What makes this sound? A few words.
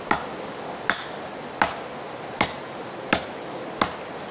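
axe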